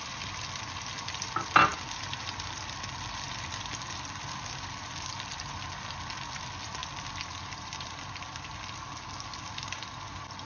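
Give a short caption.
Beaten eggs sizzling as they fry with diced potatoes in a non-stick frying pan, stirred with a wooden spatula.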